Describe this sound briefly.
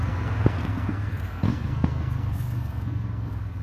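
Road traffic passing nearby: a steady low rumble.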